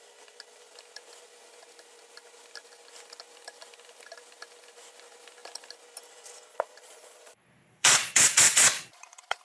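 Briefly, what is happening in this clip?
Time-Sert tap being turned by hand with a T-bar, cutting new 14 mm spark plug threads in an aluminum cylinder head: faint scattered ticks and scraping.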